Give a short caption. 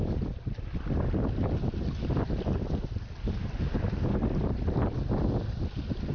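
Heavy wind buffeting the microphone over sea surf washing against jetty rocks, with a few louder washes of surf now and then.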